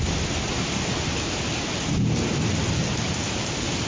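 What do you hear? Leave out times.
Heavy thunderstorm rain pouring steadily on pavement and trees, with thunder rumbling in low swells several times.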